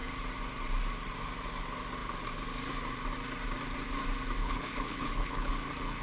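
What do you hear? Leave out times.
Dirt bike engine running at low, steady revs on a slow, rocky trail ride, its note shifting a little up and down with the throttle, heard from a helmet-mounted camera.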